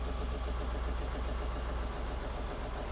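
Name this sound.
truck engine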